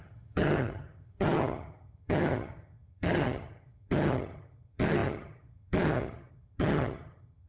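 A person knocking steadily on a hard surface: about ten evenly spaced knocks a little under a second apart, each dying away with a short ringing tail.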